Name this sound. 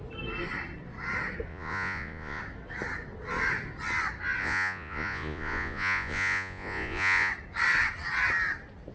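bird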